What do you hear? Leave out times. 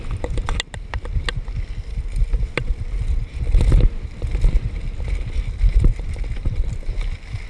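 Mountain bike rolling fast downhill on a dirt and gravel trail: wind rushing over the camera microphone and tyres rumbling over the ground, with occasional sharp knocks and rattles as the bike hits bumps.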